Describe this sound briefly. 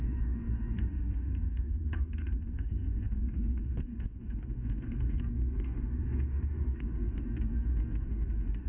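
Riding noise from a bicycle, picked up by a handlebar-mounted GoPro Hero 3+: a steady, loud low rumble of wind and tyre-on-pavement vibration. It is broken by frequent sharp knocks and rattles as the bike goes over bumps and joints in the paving.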